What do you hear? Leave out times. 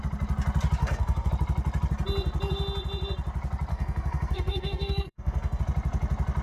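Bajaj RE Compact 4S auto rickshaw's single-cylinder four-stroke engine idling just after start-up, with a quick, even beat.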